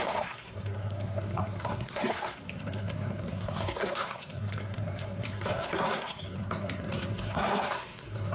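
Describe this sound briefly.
Giantex EP23113GB top-loading washing machine in its wash cycle.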